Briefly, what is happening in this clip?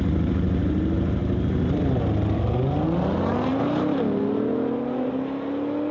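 A Mercedes-AMG S63 coupé's biturbo V8 through an Akrapovic exhaust, together with a Nissan GT-R R35's twin-turbo V6, running loud and steady on the drag strip start line.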